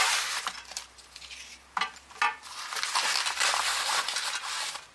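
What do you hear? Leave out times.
Rustling of a nylon carrying case and coiled cables being pulled out and handled, with several short knocks and clicks as the plastic connectors and cables are set down on a hard surface.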